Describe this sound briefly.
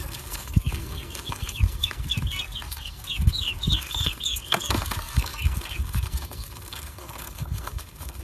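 Pekin ducklings peeping: a fast, even run of short high-pitched peeps, continuing more scattered throughout.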